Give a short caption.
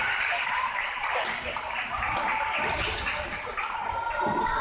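Badminton rally in a large hall.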